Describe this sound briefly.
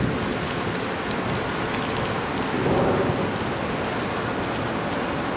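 Steady hiss of light rain, with a few faint ticks.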